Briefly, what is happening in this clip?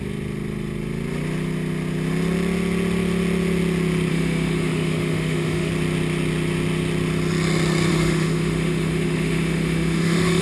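Gator-Tail surface-drive mud motor pushing a jon boat.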